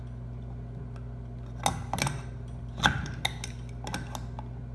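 An adjustable wrench clicking and clinking against the lock nut on a trolling motor's propeller as the nut is tightened: a scatter of light metal clicks starting about one and a half seconds in, over a steady low hum.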